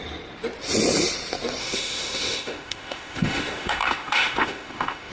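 Soft breathy exhales, then a few small clicks and taps of plastic toys being handled on a carpet about three to four seconds in.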